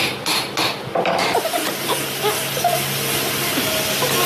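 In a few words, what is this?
hammer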